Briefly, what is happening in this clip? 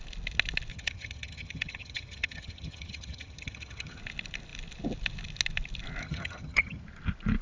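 Underwater reef sound picked up by a submerged camera: a dense crackle of sharp clicks over a low water rumble.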